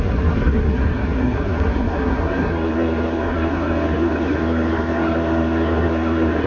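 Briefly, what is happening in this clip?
Outboard motor running steadily at speed, with the rush of the boat's wake beneath it.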